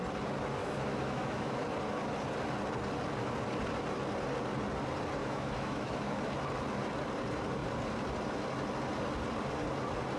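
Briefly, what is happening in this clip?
A small diesel locomotive's engine running steadily as it hauls passenger cars along a narrow-gauge forest railway, with the rumble of the wheels on the track.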